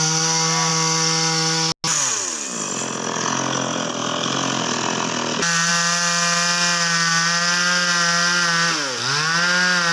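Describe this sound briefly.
Handheld petrol chainsaw running at high revs while sawing through a tree trunk, its engine pitch dipping and recovering several times as it loads in the cut.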